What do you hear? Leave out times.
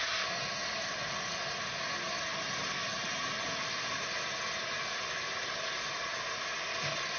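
Steam locomotive Metropolitan Railway E class tank No. 1 hissing steam steadily as it moves slowly.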